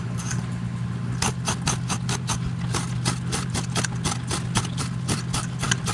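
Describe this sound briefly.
Scalpel blade scoring the paper face of foamboard against a ruler.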